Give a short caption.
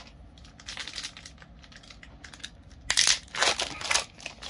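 Foil wrapper of a Pokémon TCG Obsidian Flames booster pack crinkling in the hands.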